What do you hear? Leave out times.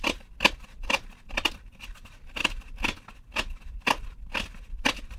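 Folding knife blade cutting through half-inch twisted sisal rope.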